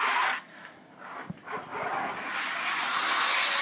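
A short rushing burst near the start, then from about halfway a rising whirring rush of a slot car running on its plastic track, growing louder.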